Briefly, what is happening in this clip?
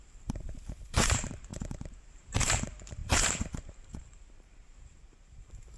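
Rifle shots.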